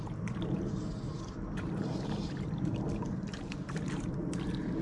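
Low, steady rumble of handling noise on a body-worn camera, with scattered small clicks and rustles as fly line is pulled in by hand while a fish is played on a fly rod.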